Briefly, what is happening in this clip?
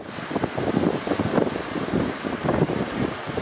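Wind buffeting the microphone in uneven gusts, over surf washing onto a rocky shore.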